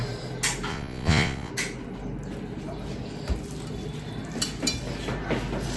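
Dishes and cutlery knocking and clinking as people eat: a handful of sharp taps and clacks, the loudest about a second in, then a few lighter clicks over a quiet background.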